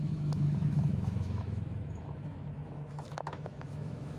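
Low steady engine-like hum that swells about a second in and then eases, with a few sharp clicks a little over three seconds in as a hand handles the TV's plastic cabinet.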